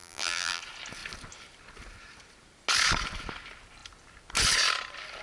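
Three shotgun shots, each a sharp bang with a short ring-out: the first about half a second in, the second near three seconds and the third a second and a half later.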